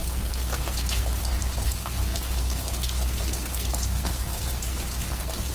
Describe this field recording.
A stream is falling from the mountain ; in the entrance of a underground slate quarry, it makes a sound like a constant rain. It's a sunny weather but it's raining everytime here.